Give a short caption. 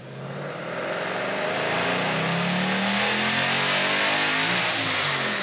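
Centrifugally supercharged V8 on a chassis dyno making loaded pulls.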